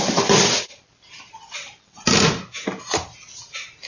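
Granulated sugar pouring into a plastic blender jar with a soft hiss that stops about a second in. Then a few light knocks and one louder thunk about halfway through, from a container being handled and set down.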